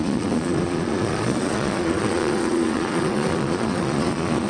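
Heavy diesel engine of a large truck-mounted mobile crane running as it drives along a road, a steady low engine note over loud road and traffic noise.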